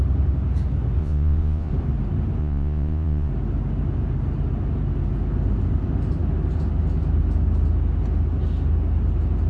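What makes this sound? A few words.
bus engine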